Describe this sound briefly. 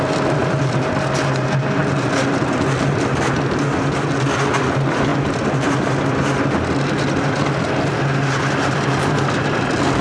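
Summer toboggan sled running down a stainless-steel trough.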